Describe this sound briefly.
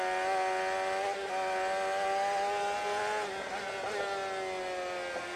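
Engine held at steady high revs.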